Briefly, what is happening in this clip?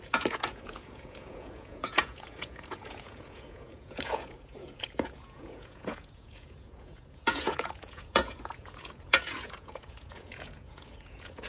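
A ladle stirring a soupy curry in a large aluminium pot, knocking and clinking against the metal sides about a dozen times at irregular intervals.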